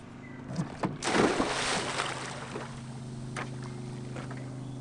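Water splashing as a person wades into shallow water, loudest about one and a half seconds in, over a steady low motor hum.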